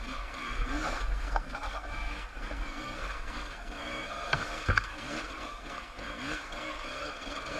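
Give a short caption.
Yamaha WR200 two-stroke trail bike's engine, revving up and down as the bike climbs a rocky, muddy lane.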